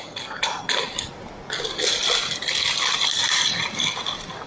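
Long metal bar spoon stirring a tall glass drink, a run of light clinks and scrapes against the glass.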